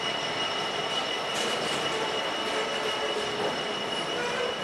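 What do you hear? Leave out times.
Freight train of open box wagons rolling past, the wheels squealing with steady high tones and clicking over the rail joints.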